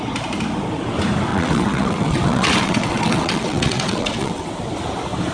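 Strong storm wind blowing hard over the microphone as a rushing noise, with a few sharp clatters around the middle.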